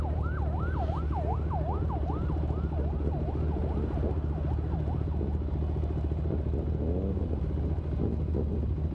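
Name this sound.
siren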